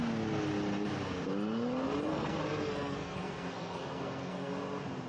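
Off-road 4x4's engine revving under load as it works through an obstacle on the trail. The pitch drops and then climbs again about one and a half seconds in, then holds fairly steady.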